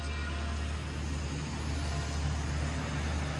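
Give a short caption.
Motor vehicle engine running close by.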